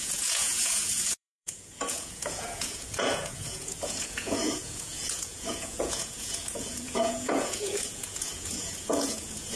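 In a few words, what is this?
frying food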